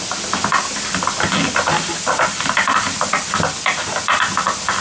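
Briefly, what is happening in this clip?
Long barrel bolt being screwed into the wooden wheel support and rails of an Ashford Traditional spinning wheel: a run of irregular small clicks and scratchy creaks of metal and wood.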